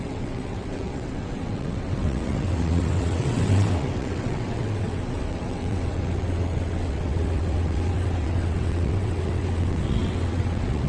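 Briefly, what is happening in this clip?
Street traffic: car engines running as vehicles pass.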